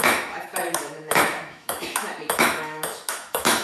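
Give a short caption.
Table tennis rally against a rebound backboard.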